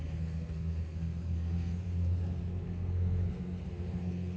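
Motorboat engine running under way at a steady drone, with a constant rushing hiss of wind across the boat.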